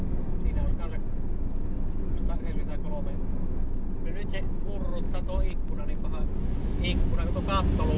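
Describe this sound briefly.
Audi A6 2.8 V6 heard from inside the cabin while driving on the road.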